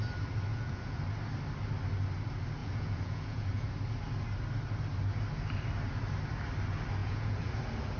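A steady low rumble throughout, with a few faint ticks near the end.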